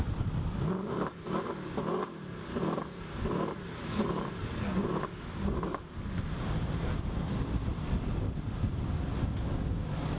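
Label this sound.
car burnout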